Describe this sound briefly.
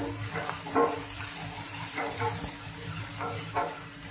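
Sliced vegetables sizzling in oil in a non-stick frying pan while being stirred with a wooden spatula, with irregular scrapes and taps of the spatula against the pan over a steady hiss.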